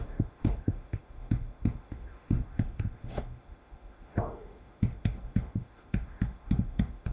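Pen stylus tapping and scratching on a tablet writing surface during handwriting: a quick, irregular run of short sharp ticks, several a second.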